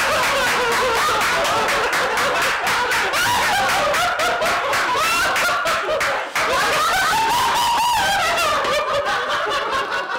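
A person laughing loudly and high-pitched, close to the microphone, with a short break for breath about six seconds in.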